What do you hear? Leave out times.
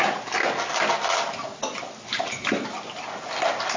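Two boxer dogs eating from stainless steel bowls in raised metal stands: irregular clinks and rattles of the bowls, mixed with chewing.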